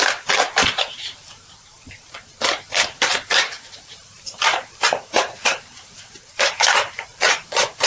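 A tarot deck shuffled by hand, giving faint quick slaps and flicks of cards in four short bursts of several strokes each, a second or so apart.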